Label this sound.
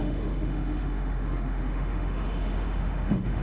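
excavator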